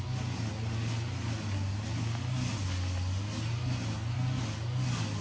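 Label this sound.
motorbike engine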